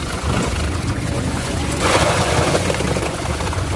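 Freshly caught chub mackerel tipped from a hand scoop net into a plastic-lined crate: a wet, rustling rush of fish and plastic about two seconds in, lasting about a second, over a steady low rumble.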